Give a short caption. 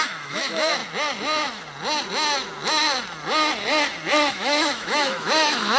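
Small nitro engine of an RC buggy, revved up and down constantly as it is driven.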